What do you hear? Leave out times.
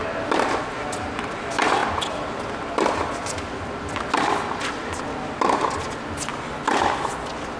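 Tennis racket strings striking the ball in a groundstroke rally.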